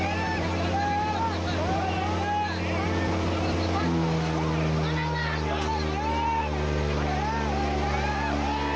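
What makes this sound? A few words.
tractor engine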